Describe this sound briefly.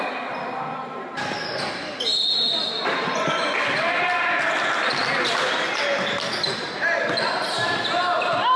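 Basketball game sounds on a hardwood gym floor: sneakers squeaking in short rising and falling squeals, and the ball bouncing, with voices from players and spectators underneath.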